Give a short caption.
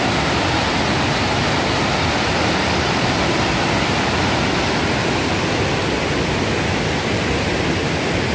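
River water rushing over rocks and small rapids, a steady, unbroken noise.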